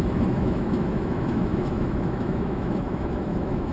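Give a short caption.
Steady low rumble of tyre, road and engine noise inside a car cabin while driving at highway speed.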